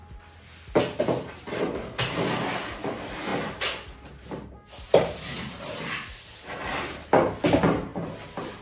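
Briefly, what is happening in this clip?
Floor mopping: a flat mop and its handle scraping, rubbing and knocking irregularly on a wood-effect floor.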